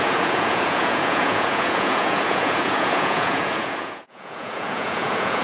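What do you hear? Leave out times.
Steady rush of a mountain river running over a riffle.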